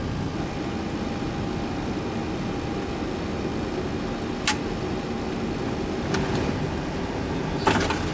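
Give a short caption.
Steady mechanical drone of a Boeing 737-300 flight deck.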